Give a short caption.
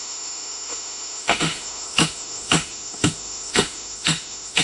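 Steady high insect chorus.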